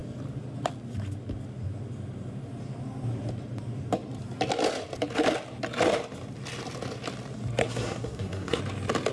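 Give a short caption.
Barista handling cafe ware behind the counter over a steady low hum of equipment: a few single knocks.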